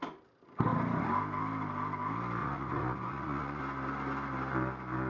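China Girl 80cc two-stroke bicycle engine suddenly engaged and turned over by the pedaled rear wheel and chain, a steady mechanical whirr. With the white wire's load (a bulb) removed, the magneto gives no spark and the engine does not start.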